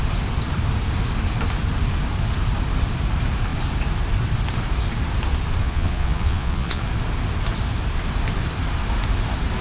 Eastside, Milwaukee, WI, USA - thunderstorm, WLD 2015